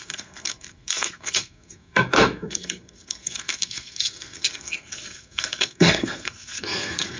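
Scissors snipping through a transfer sheet in a few short crisp cuts. A sharp knock comes about two and a half seconds in and is the loudest sound. After it, the transfer sheet crinkles and rustles as it is handled and pressed down.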